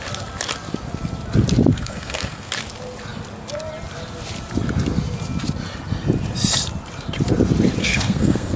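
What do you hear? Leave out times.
Pipe wrench turning a rusty steel water riser out of its threaded tee: scattered metal clicks and scrapes from the wrench and threads, with a few louder, lower bursts.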